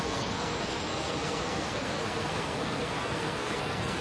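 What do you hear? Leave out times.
Small waterfall cascading over boulders into a river: a steady rush of falling and churning water.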